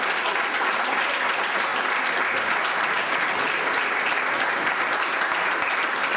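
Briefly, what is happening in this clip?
Audience applauding steadily, the dense clatter of many hands clapping at once.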